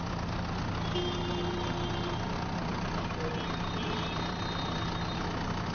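Truck engine running steadily at idle, a low continuous hum.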